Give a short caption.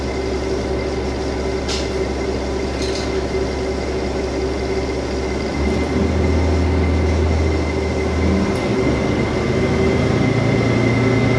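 KiHa 47 diesel railcar's engine heard from inside the car, running at idle with a steady hum.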